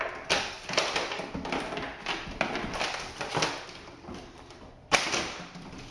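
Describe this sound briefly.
Greater Swiss Mountain Dog playing on a hardwood floor: irregular thumps, taps and scrabbling of its paws and claws on the boards, with a small ball knocking about.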